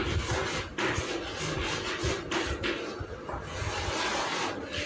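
Chalk writing on a blackboard: faint scratching with a few sharp taps spread through.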